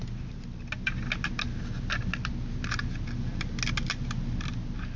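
Plastic Lego bricks clicking and clattering as they are handled and pressed together by hand: a loose string of small, sharp clicks through the middle few seconds.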